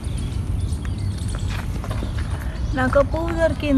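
A steady low rumble with a few faint clicks, then a woman starts speaking about three seconds in.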